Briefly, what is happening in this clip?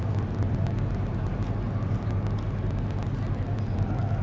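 Low, steady engine drone of a large passenger cruise ship moving slowly past at close range.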